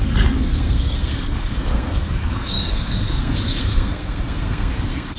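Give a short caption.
Small birds chirping in short calls several times over a low steady rumble.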